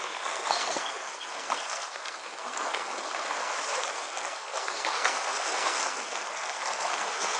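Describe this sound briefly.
Strong river current running through shallows: a steady hiss and splash of moving water.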